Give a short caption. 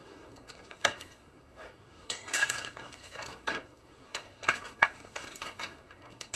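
Irregular rattling, scraping and knocking of a plastic crate holding dry twigs, jostled as a cat scrabbles inside it after a mouse and a hand shifts its contents. The clatters come in scattered bursts.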